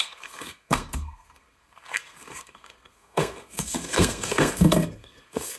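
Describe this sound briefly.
Packaging being handled and torn during unboxing.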